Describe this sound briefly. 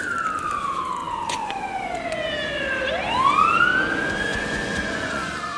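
Fire engine siren wailing in slow sweeps.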